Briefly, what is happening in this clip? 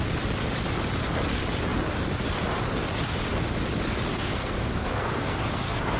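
Wind buffeting the microphone over the steady rush and slap of water as a small motorboat's hull runs through choppy, wind-driven waves, with a few louder splashes now and then.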